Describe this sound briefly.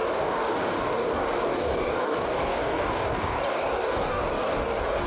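Steady rush of river water flowing over a shallow riffle.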